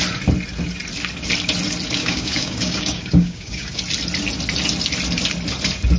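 Tap water running steadily into a sink while hands rub something under the stream, with a few knocks; the loudest comes about halfway through.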